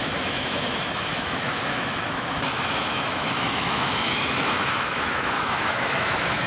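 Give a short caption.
English Electric Lightning's twin Rolls-Royce Avon turbojets running on the ground.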